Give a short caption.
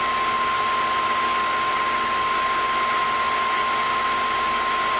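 CNC milling machine running a test pass with an 80 mm fly cutter over an aluminium block.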